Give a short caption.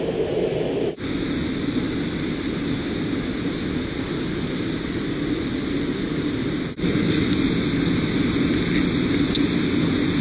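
Steady rush of a mountain torrent and its small waterfalls. The level and tone shift abruptly a few times.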